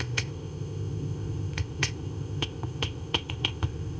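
About ten short, irregular clicks as the up/down buttons on a Midland M-Mini CB radio's microphone are pressed to step through settings, over a steady low electrical hum.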